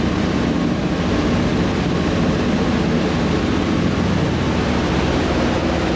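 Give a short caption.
Steady drone of a B-17 Flying Fortress's four Wright R-1820 Cyclone radial engines in flight, heard inside the bare metal fuselage, with a rush of air noise over it.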